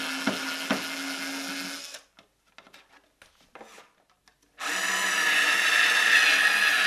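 Bosch IXO small 3.6 V cordless screwdriver running in reverse to back out wood screws: a whine of about two seconds with a few clicks, a pause with small clicks, then a second, louder run of about three seconds that stops near the end.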